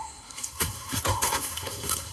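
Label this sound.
bird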